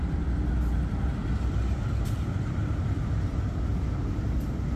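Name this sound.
diesel locomotive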